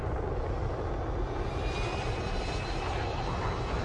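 Fighter jet engines and rushing air in a film mix: a steady low rumble, with a high engine whine coming in about halfway through.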